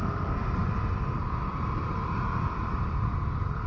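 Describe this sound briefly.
Honda CRF450RL's 450 cc single-cylinder four-stroke engine running steadily while the dirt bike is ridden.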